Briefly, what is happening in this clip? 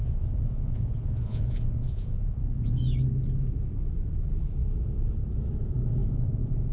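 Coach bus engine droning steadily, heard from inside the passenger cabin.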